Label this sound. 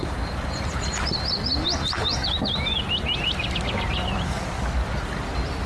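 bird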